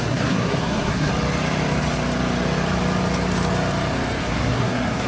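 Small petrol lawn mower engine running steadily, with one loud knock near the end.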